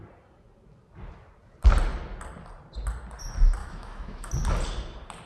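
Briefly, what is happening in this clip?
Table tennis rally.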